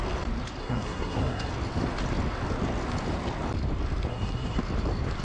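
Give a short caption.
Wind buffeting a GoPro's microphone and bike tyres rolling on tarmac at downhill speed, a loud, steady rush.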